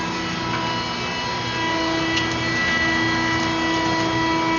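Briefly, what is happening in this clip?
Marvel 15A9 automatic horizontal band saw running in manual mode, a steady machine hum and whine.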